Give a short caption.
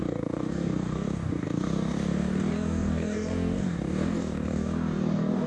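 Dirt bike engine heard from on board, its revs rising and falling with the throttle over rough ground, with a few sharp clicks and clatter from the bike over the bumps.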